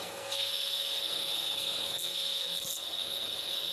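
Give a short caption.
CNC router spindle running and cutting 20 mm aluminium plate: a steady spindle whine over the noise of the cutter in the metal, drilling holes in the later part. The pitch and tone change several times as the machining steps change.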